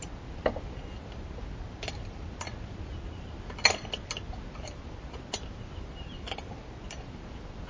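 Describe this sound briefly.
Adjustable steel wrench clicking and clinking against the hex nuts and washers of wedge anchors as it is reset on the nut again and again, in irregular sharp ticks, while the nuts are turned down until the anchors lock in the concrete.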